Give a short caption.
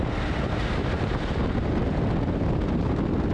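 Ford Crown Victoria race car's V8 engine running under steady load around a dirt track, heard from inside the stripped, roll-caged cabin, together with wind noise on the microphone.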